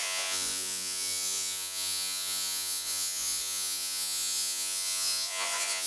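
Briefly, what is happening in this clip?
A stationary woodworking machine, a jointer, runs with a steady motor whine and cuts softwood boards.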